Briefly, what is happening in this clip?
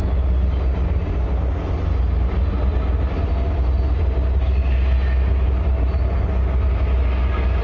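Slow freight train led by two EMD GP38 diesel locomotives creeping across a steel truss bridge, its rolling cars giving a steady rumble. A loud, steady low buffeting of wind on the phone's microphone runs under it.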